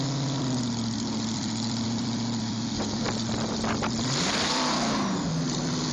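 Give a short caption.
V8 engine of a cement mixer being revved over and over.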